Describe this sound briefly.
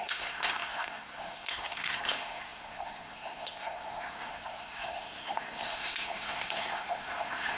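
Steady high drone of forest insects, with scattered sharp clicks and light rustles from a hanging cast net being picked over by hand.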